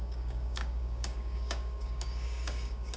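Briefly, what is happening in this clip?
Wooden mechanism of a UGEARS Aero Clock, a plywood pendulum clock, clicking.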